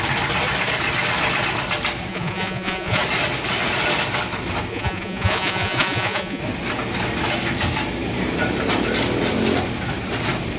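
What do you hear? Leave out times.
LiuGong 915E hydraulic excavator's diesel engine running steadily.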